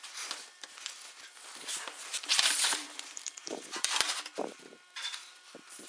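Handling noise on sheet steel: a long steel straightedge scraping and clinking against the sheet as it is picked up and laid down, with gloved hands rubbing on the metal. The longest, loudest scrape comes about two and a half seconds in.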